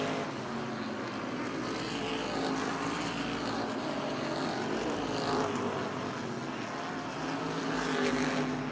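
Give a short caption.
Race cars' engines running at racing speed as a pack laps the track.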